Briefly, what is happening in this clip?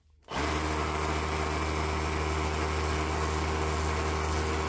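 Milwaukee M18 Fuel SDS-plus brushless rotary hammer (M18 CHX) switched on in three short bursts.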